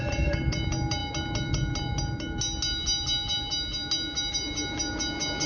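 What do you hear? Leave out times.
A rail vehicle running, with several steady high tones held throughout and a fast, even ticking.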